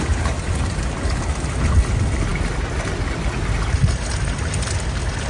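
Light rain falling steadily, with water trickling, and a few brief knocks.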